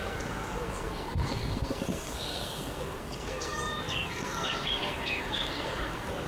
Soundscapes > Nature
20251203 baloo pardal car
baloo, car, pardal